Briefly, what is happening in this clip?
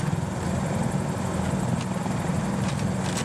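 Steady drone of a helicopter running, with a few faint clinks from steel lifting chains being handled.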